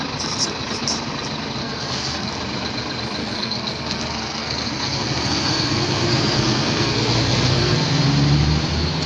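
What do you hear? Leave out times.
Scania fire engine's diesel engine idling steadily.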